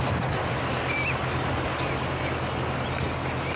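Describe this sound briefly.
Steady shoreline noise of surf and wind.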